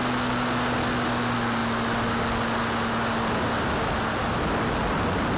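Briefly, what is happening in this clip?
Multiplex FunCub's electric motor and propeller running in flight, a steady hum that shifts slightly in pitch now and then with throttle, under heavy wind rush over the onboard microphone.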